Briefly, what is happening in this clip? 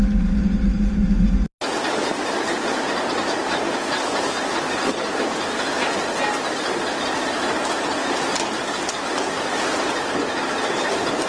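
A fishing boat's engine running with a steady low drone and scattered knocks on deck.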